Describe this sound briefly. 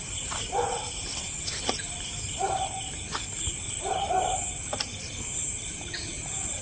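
Steady night-time chorus of crickets and other insects, several unbroken high-pitched trills, under the soft flapping of a plastic hand fan being waved over glowing charcoal to liven the embers.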